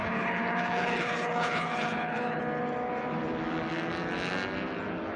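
Racing car engine at speed on a circuit, a rich, loud engine note that falls slowly in pitch over the first few seconds as the car goes by.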